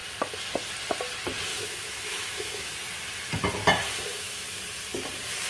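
Shredded cabbage and chopped vegetables sizzling in oil in a pan while being stirred with a wooden spatula. There are a few light taps and scrapes early on, and a louder clatter of the spatula about three and a half seconds in.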